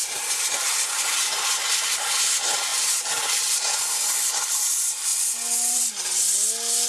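Handheld steam cleaner blasting a steady, loud hiss of steam into a dishwasher tub, blowing built-up mould and grime out of the sump and filter area. A short wavering hum sounds over it about six seconds in.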